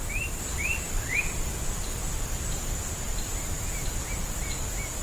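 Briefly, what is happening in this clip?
Outdoor natural ambience: a steady high-pitched insect buzz.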